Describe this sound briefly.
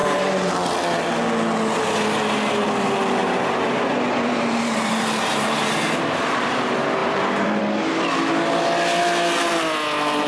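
Classic cars' petrol engines revving hard on a track, the pitch climbing and dropping again and again through gear changes as cars pass by.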